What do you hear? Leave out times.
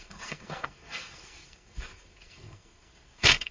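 A person clambering onto a thin mattress inside a car: rustling of clothes and bedding and soft bumps.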